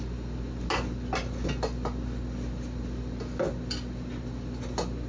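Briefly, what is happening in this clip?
A pot of sugar, Jell-O and corn syrup heating on a gas burner toward the boil: scattered light ticks and pops at irregular intervals.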